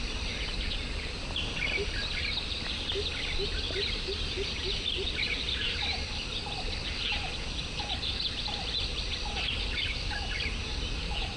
桃米巷, 南投縣埔里鎮 - Birdsong
Birdsong
Binaural recordings
Sony PCM D100+ Soundman OKM II
30 April 2015, 06:27